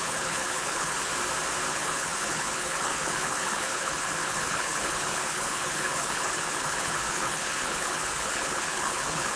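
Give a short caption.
A steady, even hiss of room noise that does not change, with no separate sound of the drag or the exhale standing out.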